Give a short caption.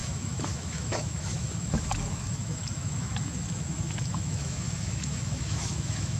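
Outdoor ambience: a steady low rumble under scattered small clicks and rustles, as macaques pick at and eat rambutans on the ground, with a faint steady high tone throughout.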